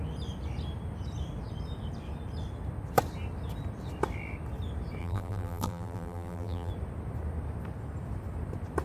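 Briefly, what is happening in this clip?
Small birds chirping over a steady low outdoor rumble.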